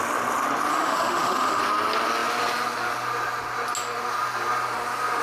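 Vitamix A3500 blender running its self-cleaning cycle, its motor whirring steadily while soapy water churns into foam in the container.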